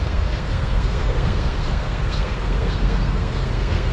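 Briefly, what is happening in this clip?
Steady outdoor ambient noise with a low rumble, and faint high chirps scattered through it.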